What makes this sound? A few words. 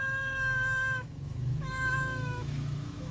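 cat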